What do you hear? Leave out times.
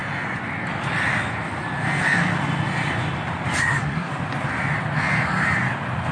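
Crows cawing again and again, many short separate calls, some overlapping, over a steady low hum.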